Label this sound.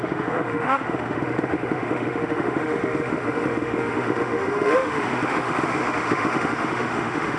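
snowmobile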